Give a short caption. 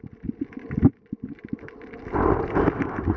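Underwater camera audio: muffled, uneven rumbling and knocking of water moving against the camera housing.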